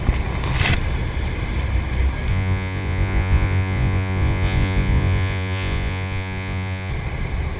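Steady wind on the microphone over the low rumble of a sportfishing boat's engine, with a brief low hum near the end.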